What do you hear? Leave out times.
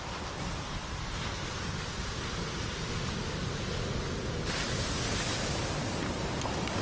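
Surf breaking on a sandy beach, a steady rushing noise, with wind buffeting the microphone.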